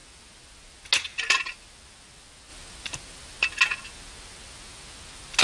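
Slingshot ammo striking drink cans set up on a board: a series of sharp metallic hits roughly every one to two seconds, each followed by a brief rattle as a can is knocked off and clatters down.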